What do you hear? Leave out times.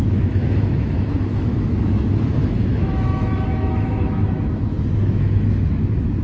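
Freight train cars rolling past close by: a steady, heavy rumble of wheels on rail.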